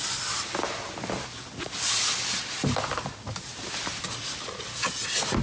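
Stiff cardboard box of a Google Home speaker being handled: faint rustling and scraping with a few light knocks, the sharpest one shortly before the end.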